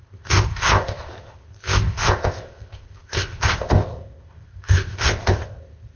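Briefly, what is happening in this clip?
Chef's knife chopping through green cabbage leaves onto a wooden cutting board: a steady, even rhythm of crisp cuts, each ending in a knock of the blade on the board.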